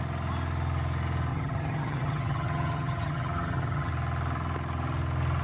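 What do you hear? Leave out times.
Motor boat's engine running steadily, a dense low drone with a rapid even firing beat.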